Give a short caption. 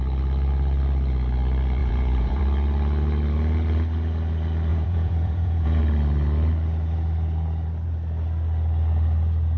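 Small crawler bulldozer's diesel engine running continuously under load while it pushes earth with its blade and backs up, its pitch rising and falling several times as the load changes.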